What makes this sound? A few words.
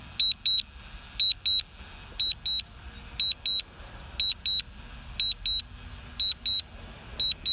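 drone controller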